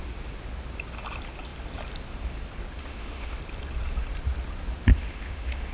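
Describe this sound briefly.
Kayak paddle strokes in the water, with scattered small splashes and drips off the blade, over a steady low rumble.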